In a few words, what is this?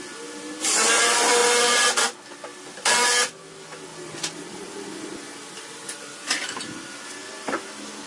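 impact driver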